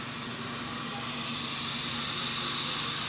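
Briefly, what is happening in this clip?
A few sharp clicks of instruments being handled.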